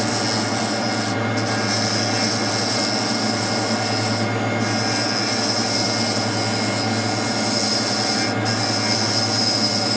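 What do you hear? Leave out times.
Wood lathe running with a steady motor hum while a hand-held turning tool cuts a spinning redwood burl pen cap blank, a hissing scrape that breaks off briefly several times.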